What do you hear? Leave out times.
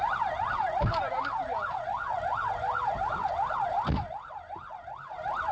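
Fast warbling siren.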